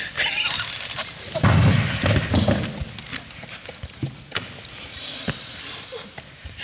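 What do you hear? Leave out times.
Several people with their mouths clamped shut on fizzing baking soda and water, wheezing, snorting and panting through their noses while stifling laughter.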